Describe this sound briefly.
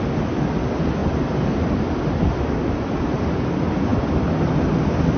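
Ocean surf breaking and washing up a beach in a rough, choppy sea.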